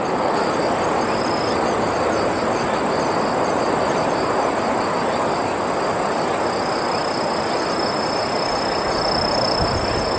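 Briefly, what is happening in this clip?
Insects trilling steadily at a high pitch.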